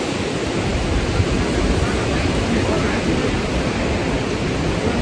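Steady wind and ocean surf noise, with a low rumble of wind on the microphone that grows about half a second in.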